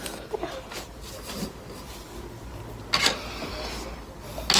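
Small plastic Playmobil pieces clicking and tapping against the tabletop as they are picked up and set down: a few scattered clicks, the sharpest near the end.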